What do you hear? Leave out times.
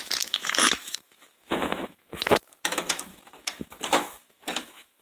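Handling noise from the recording device being grabbed and moved.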